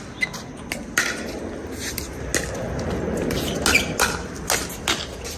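Pickleball rally: paddles hitting a plastic pickleball with sharp hollow pocks, about seven hits, coming faster in a quick volley exchange at the kitchen line near the end.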